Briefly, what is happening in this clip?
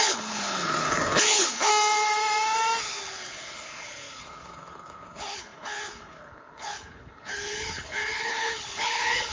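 Small nitro engine of a Losi 8ight-T RC truggy revving in repeated bursts: the pitch rises, holds and falls back to a quieter idle.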